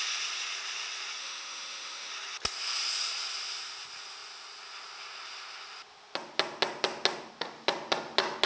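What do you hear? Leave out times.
TIG welder tacking a sheet-steel patch panel into a truck cab's filler-neck hole.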